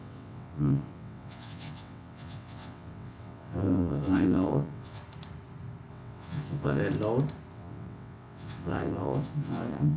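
Computer keyboard and mouse clicking in short bursts of a few quick clicks each, several times over.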